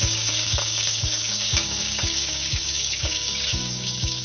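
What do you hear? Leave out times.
Oil sizzling in a hot wok as garlic and ginger fry.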